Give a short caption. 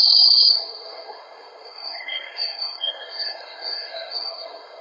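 Bird calls.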